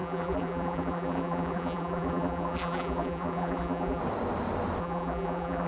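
Steady low background hum of the garage, with one light click about two and a half seconds in and a couple of fainter ones, as of a metal part or tool being handled.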